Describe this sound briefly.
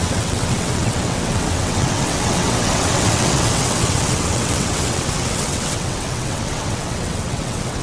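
Heavy ocean surf breaking against the foot of the sea cliffs: a continuous rushing noise that swells and eases several times as the waves come in.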